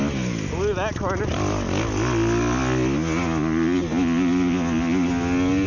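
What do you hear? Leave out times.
Kawasaki KX250 four-stroke motocross bike engine at full effort, its pitch climbing and dropping over and over as the throttle is opened and closed and it shifts through the gears on a fast lap. Heard close up from the rider's camera.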